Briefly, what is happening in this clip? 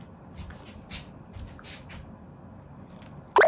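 Black Shiba Inu eating, chewing and crunching its food topped with meat.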